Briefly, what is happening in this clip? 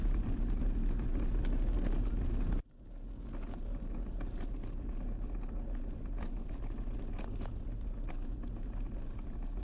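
Wind buffeting the camera's microphone while mountain biking on a gravel track, a loud steady rumble with scattered rattles and knocks from the bike over the stones.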